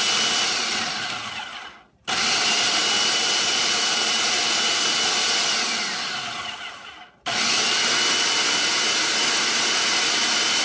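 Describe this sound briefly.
Countertop food processor motor chopping preserved lemon, garlic and fresh herbs.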